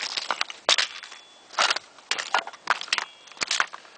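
Footsteps crunching and scraping on loose, flat shale scree as a hiker walks downhill, in uneven steps with small rocks shifting underfoot.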